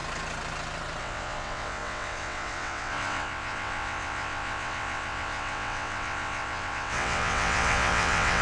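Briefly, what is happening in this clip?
Massey Ferguson 2435 tractor's diesel engine idling steadily.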